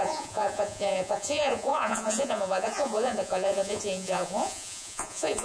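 Perforated steel spatula stirring and tossing grated carrot in a stainless steel kadai, scraping against the pan over the sizzle of the frying, with a short lull and a few sharp clicks near the end.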